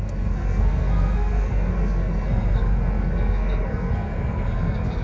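Car driving along a road, heard from inside the cabin: a steady deep rumble of road and engine noise.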